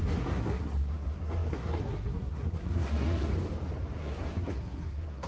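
Model diesel locomotive with a coach running along its track: a steady low rumble with scattered clicks from the wheels over the rail joints.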